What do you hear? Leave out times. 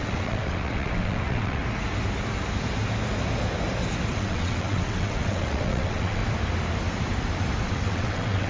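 Steady outdoor rumble and hiss with no distinct events.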